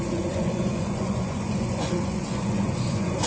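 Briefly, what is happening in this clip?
A 200 kg puffed-rice (muri) machine running, with puffed rice tumbling and rattling through its rotating perforated steel sieve drum in a steady hissing rattle.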